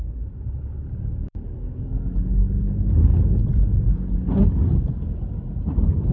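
Mitsubishi Delica L400 driving over a rough, wet gravel track, heard from inside the cab: the engine running over a steady road rumble, with a few short knocks from the bumpy surface. The sound breaks off for a moment about one and a half seconds in, then runs on louder.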